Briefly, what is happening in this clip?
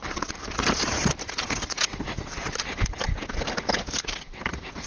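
Aluminum foil being peeled and crinkled off a plastic bumper by hand: a run of soft, irregular crackling and small clicks.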